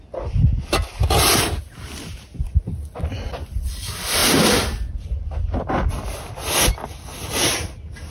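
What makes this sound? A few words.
pouring water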